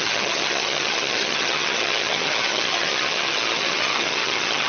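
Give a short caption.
Small cascade of water running over rocks, a steady rush and splash.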